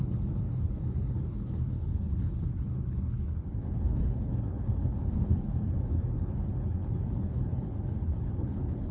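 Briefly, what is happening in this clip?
Steady low rumble of a moving vehicle travelling at road speed: road and engine noise.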